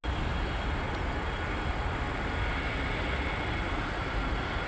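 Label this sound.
jet engine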